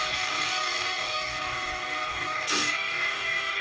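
Small three-phase induction motor, running on a single-phase supply with a capacitor, humming steadily on a star-delta starter. About two and a half seconds in, a sharp contactor clack as the timer switches the starter from star to delta, and the motor's hum changes after it. In delta it runs smoother.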